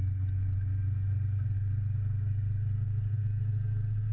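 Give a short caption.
Motorcycle engine running while riding, its pitch rising and falling a little with the throttle, under a heavy steady low rumble.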